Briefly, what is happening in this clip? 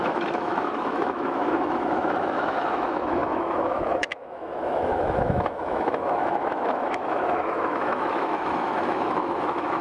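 Maxitrak Alice miniature live-steam quarry Hunslet locomotive running along the miniature railway track.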